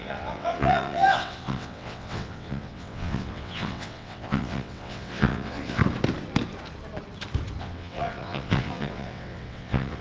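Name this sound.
basketball game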